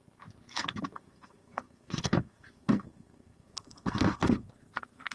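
Sealed cardboard trading-card boxes being handled: a string of light knocks and scrapes as one box is pulled from a stack and set down on a mat, and the other boxes are shuffled back into a stack.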